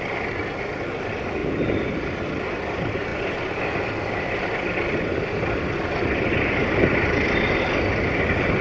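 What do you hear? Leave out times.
Sulzer diesel engine of a Romanian 060-DA (LDE2100) diesel-electric locomotive running as it hauls a container freight train toward the listener.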